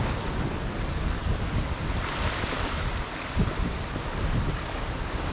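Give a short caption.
Surf washing in over a flat rock ledge: a continuous rush of breaking and foaming water, with wind rumbling on the microphone.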